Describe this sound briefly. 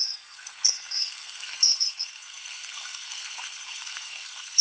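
Running water hissing steadily.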